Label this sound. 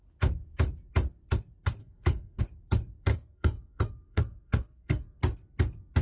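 hammer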